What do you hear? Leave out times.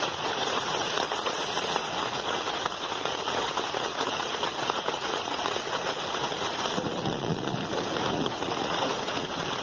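Black River & Western 2-8-0 No. 60 steam locomotive running: a steady rushing hiss with a fast mechanical rattle.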